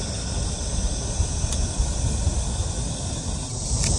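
A steady, high-pitched chorus of summer insects, with wind noise buffeting the microphone underneath.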